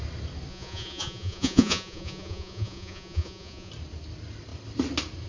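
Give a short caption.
Part-cooked rice being spooned from a steel bowl into a pot of biryani masala: a few light knocks and clinks of the spoon against the metal.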